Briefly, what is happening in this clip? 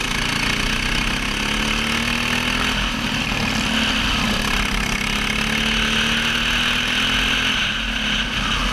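Racing kart engine at full throttle in a race, its carburettor fitted with a restrictor slide. The note climbs in pitch along each straight and drops off into each corner, over and over.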